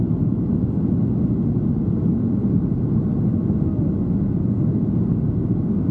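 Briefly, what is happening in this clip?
Steady, low-pitched cabin noise inside a Boeing 737-700 descending toward landing: the hum of its CFM56-7B turbofan engines mixed with airflow over the fuselage, unchanging throughout.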